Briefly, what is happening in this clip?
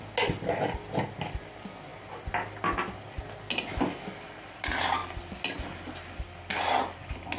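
Steel ladle scraping and knocking against a stainless steel kadhai in irregular strokes as chicken pieces are stirred, over a steady sizzle of the chicken frying in oil.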